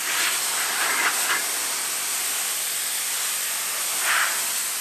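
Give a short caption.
Pressure washer jet spraying onto a car's door panels and side mirror: a steady hiss of high-pressure water, with short louder splatters as the jet strikes the panels, blasting off grime and moss.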